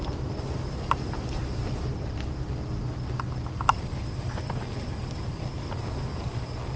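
A dun mare walking under saddle on arena dirt: faint, uneven hoof falls with a few light, sharp clicks, over a faint steady high tone.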